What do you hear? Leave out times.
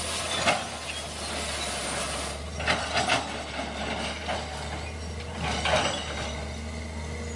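Keihatsu KH921C 20-ton hydraulic excavator running steadily under load, its bucket scraping and knocking against gravel in four short bursts.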